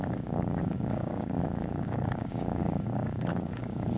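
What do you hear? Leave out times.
Kitten purring steadily at close range while kneading and mouthing a fleece blanket, with many small clicks and scratches from its claws and mouth.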